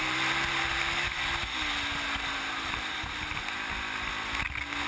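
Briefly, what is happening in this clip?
Sport ATV engine running hard under a close-mounted camera, its pitch climbing and dropping several times as the rider accelerates and eases off. A steady rush of wind and road noise runs underneath.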